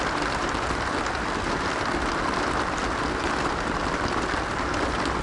Sound effects > Natural elements and explosions
Heavy Rain with water dripping on a saturated coy mat recorded with a Zoom H6